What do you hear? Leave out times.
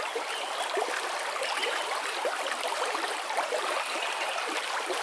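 Shallow stream flowing steadily over its bed, an even rush of water with fine trickling and small gurgles.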